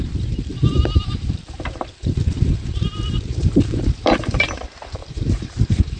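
Two short, wavering bleats from a goat or sheep, about two seconds apart, over a constant low rumble, with a sharp knock about four seconds in.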